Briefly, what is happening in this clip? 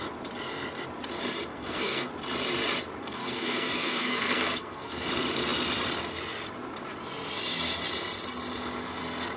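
Lathe gouge cutting a spinning locust-wood blank: a continuous scraping hiss of shavings coming off the wood.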